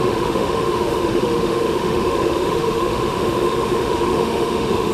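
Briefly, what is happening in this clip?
Flatbed CNC cutting machine running steadily as it cuts corrugated cardboard: a loud, even mechanical drone with a faint high tone.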